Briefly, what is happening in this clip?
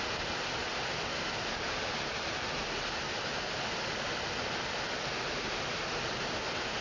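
Water of a jungle waterfall rushing and splashing over rocks, a steady even rush with no break.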